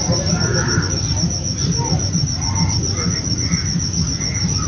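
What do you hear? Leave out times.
Insect trill: a high-pitched chirp pulsing rapidly and evenly without a break, over a steady low hum.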